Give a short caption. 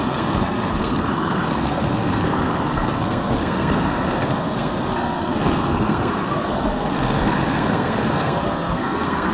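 Handheld butane canister torch being lit.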